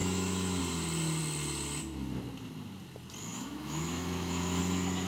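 Heavy diesel engine held at high revs, its note sagging and dropping off about two seconds in, then climbing back and holding again. A high whine above it drops out while the revs are down.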